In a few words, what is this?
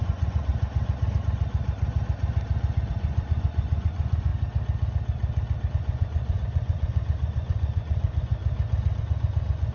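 motorcycle engine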